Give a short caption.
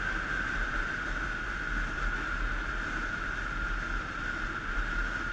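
Motorbike riding at a steady speed, heard from a camera mounted on the bike: a constant drone of engine and wind noise, with a steady whine held at one pitch over a low rumble of wind on the microphone.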